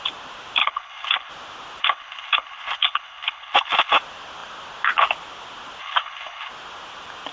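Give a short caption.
Irregular light taps and clicks of an ink pad's plastic case dabbed against a rubber stamp on a clear acrylic block.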